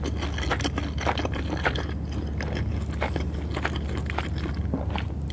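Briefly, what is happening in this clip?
Close-miked chewing of a mouthful of nigiri sushi, with many short, irregular wet mouth clicks and smacks over a steady low hum.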